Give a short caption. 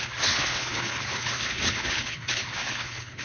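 Aluminium foil crinkling and crackling as it is folded and pressed by hand around a rack of ribs to wrap them, a continuous run of irregular crackles.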